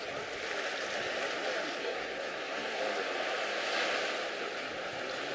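Steady rushing hiss of sea water and wind, swelling slightly about four seconds in.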